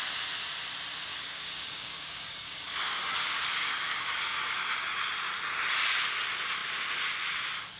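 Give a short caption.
Canadian Northern 2141, a 1912 2-6-0 steam locomotive, blowing steam from its cylinder drain cocks.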